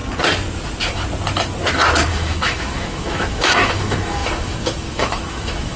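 Plastic product packaging being handled: three sharp clicks or snaps, about half a second, two seconds and nearly four seconds in, the last the loudest, with light rustling between.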